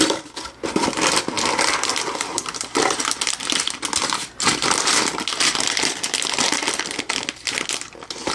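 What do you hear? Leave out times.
A Lego set's cardboard box being opened by hand and its clear plastic bags of bricks handled and crinkled.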